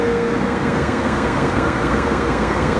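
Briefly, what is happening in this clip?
Bank of AVW car wash dryer blowers running at full blast, a loud steady rush of air with a constant whine running through it.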